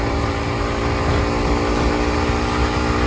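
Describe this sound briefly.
Yamaha MT-15's single-cylinder engine pulling hard in a high gear on a top-speed run, its note slowly climbing as the bike passes 100 km/h, over a rush of wind.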